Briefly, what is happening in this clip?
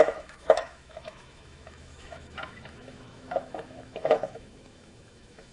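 Irregular light metallic clicks and clinks of the Honda Grom's clutch cover and its bolts being handled and fitted against the engine case.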